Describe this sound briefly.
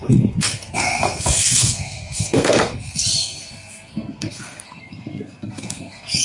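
Plastic irrigation pipe and garden-hose fittings being handled, cut and pushed together against a plastic tub: irregular clicks, knocks and rustles, with a few sharper knocks.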